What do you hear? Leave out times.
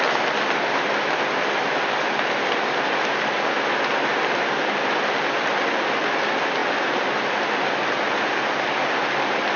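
Steady rain falling on leaves and foliage, an even hiss that does not change.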